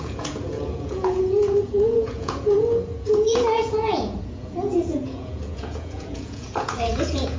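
A young girl's wordless voice in held, wavering tones, sliding down in pitch about four seconds in, over light clicks and scrapes of thin stirring sticks working slime in small plastic containers.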